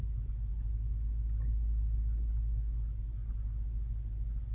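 2011 Land Rover LR4's 5.0 V8 idling cold as a low, steady rumble. Its intake cam variators are locked at zero after a P0341 bank 1 intake camshaft timing code has set.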